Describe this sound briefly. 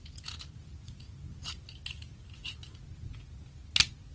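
Plastic parts of a Transformers Legends-class Windcharger toy clicking, snapping and scraping as fingers press tabs and panels together to lock it into car mode, the pieces not wanting to clip in. Irregular small clicks, with a few sharper snaps standing out.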